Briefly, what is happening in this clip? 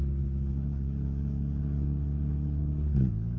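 BMW R nineT's boxer-twin engine and exhaust while riding. The note rises and falls gently with the throttle.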